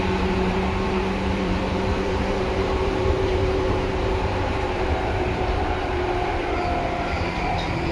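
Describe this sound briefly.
Seibu 2000 series electric commuter train running, heard from inside the car: a loud steady drone of traction motors and running gear.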